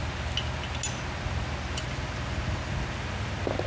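A few faint, sharp metallic clicks of a small screw being picked up and set against a metal speaker mounting bracket, the loudest about a second in and a couple more near the end.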